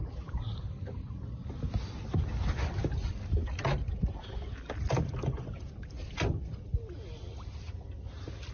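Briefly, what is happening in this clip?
Small aluminum boat running low on its outboard motor, with scattered sharp knocks and clunks against the hull and water splashing as a jugline float is lifted out of the lake and its line hauled in.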